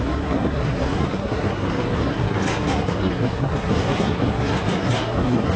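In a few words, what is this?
wind noise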